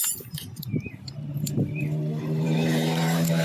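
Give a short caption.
Metal clicks and taps of a screwdriver and tools working on a motorcycle's front disc brake caliper.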